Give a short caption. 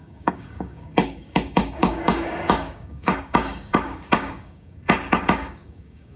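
Wooden tobacco-pipe stem knocked end-down against a workbench, about fifteen sharp knocks in uneven runs, driving the stem home into the pipe's silver fitting.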